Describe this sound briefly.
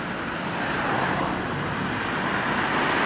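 Motorcycle engines running as the bikes pull away.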